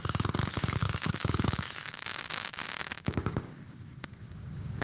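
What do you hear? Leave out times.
Consumer aerial fireworks going off.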